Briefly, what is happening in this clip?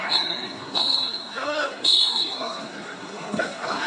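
Referee's whistle blown in three short blasts.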